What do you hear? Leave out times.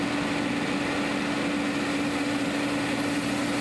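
Construction machinery running steadily, a small engine close by together with a tracked excavator, with one constant engine note throughout.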